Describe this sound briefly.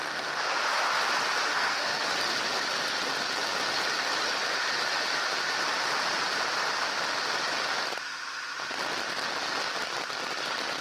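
Ultralight trike in flight: airflow buffeting the microphone in the open cockpit as a steady, loud rush, with the engine droning faintly underneath.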